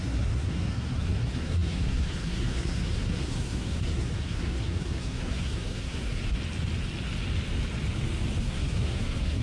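Bacon frying with a steady sizzle in a pan on a portable butane stove, over an uneven low rumble.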